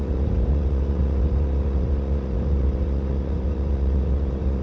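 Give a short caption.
A 2012 Triumph Bonneville SE's 865 cc parallel-twin running through a British Customs Predator aftermarket exhaust, heard close at the exhaust, while the bike cruises at a steady throttle with a deep rumble.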